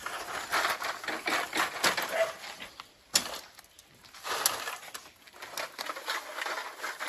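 Rustling and knocking of full sacks being handled at a wheelbarrow and lifted into a pickup bed, in irregular bursts with a quieter pause partway through.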